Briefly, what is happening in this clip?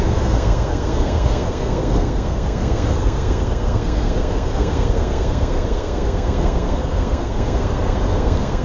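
Steady, loud wind rush buffeting the camera microphone on a Honda CBR650F motorcycle at road speed, with the bike's running and tyre noise underneath.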